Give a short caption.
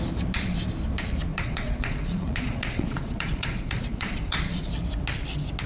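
Chalk writing on a blackboard.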